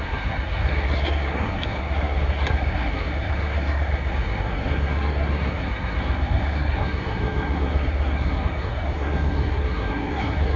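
Class 57 diesel locomotives' EMD 645 V12 engines idling in the distance: a steady low rumble with faint hums, and a new hum joining about two-thirds of the way through.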